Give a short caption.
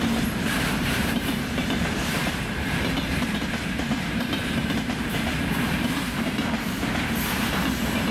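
Container wagons of a freight train rolling past at speed: a steady, loud noise of steel wheels on the rails, with wheels clacking over the rail joints.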